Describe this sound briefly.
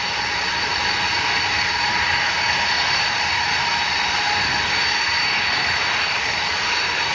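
Ilyushin Il-76's four turbofan engines running at low power as the aircraft taxis, a steady jet rumble with high whistling whine tones held throughout.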